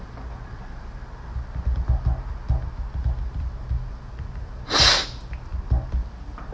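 A short, sharp breath through the nose about five seconds in, over quiet handling noise of low bumps and a few soft clicks.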